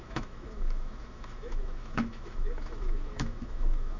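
Trading cards being handled, faint: three sharp clicks over a low hum.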